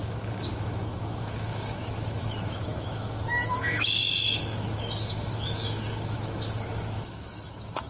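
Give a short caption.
Wild birds chirping and calling in short scattered phrases.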